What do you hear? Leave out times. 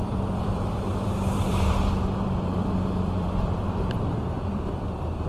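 Honda Vario 125 scooter's single-cylinder engine running steadily at cruising speed, with wind rushing over the microphone.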